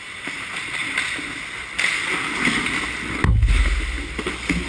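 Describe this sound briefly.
Ice hockey play heard from inside the goal: skate blades scraping and carving on the ice, with several sharp clacks of sticks and puck.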